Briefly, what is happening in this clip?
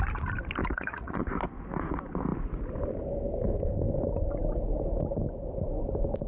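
Stream water heard by a camera held underwater.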